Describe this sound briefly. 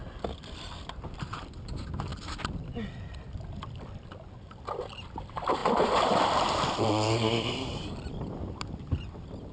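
Hooked blacktip shark thrashing at the surface alongside a small boat.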